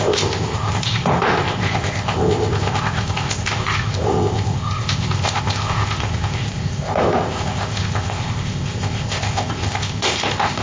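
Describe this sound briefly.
Cheese grated by hand on a flat stainless-steel grater, a soft, repeated rasp, with a few sharp knocks. A low hum and a few short pitched calls sound faintly behind it.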